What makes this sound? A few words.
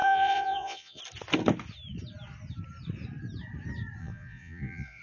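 rooster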